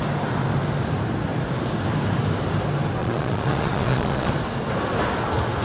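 Steady railway-station ambience: an even, low rumble and hubbub with no distinct events.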